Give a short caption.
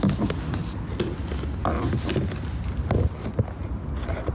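A handheld phone being moved and set down.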